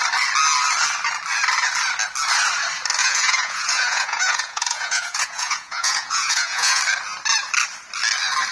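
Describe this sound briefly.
A large flock of demoiselle cranes calling together while feeding, a dense chorus of many overlapping honking calls.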